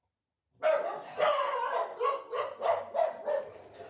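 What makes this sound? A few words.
dog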